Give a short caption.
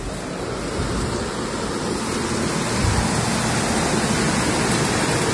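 Heavy summer downpour.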